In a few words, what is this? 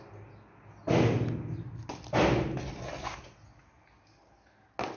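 metal parts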